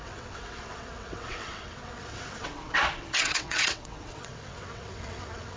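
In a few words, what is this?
honey bees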